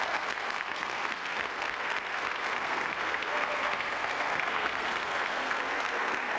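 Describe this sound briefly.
Concert audience applauding, many hands clapping steadily.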